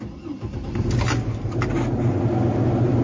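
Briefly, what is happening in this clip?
Keys jangling and clicking in the ignition.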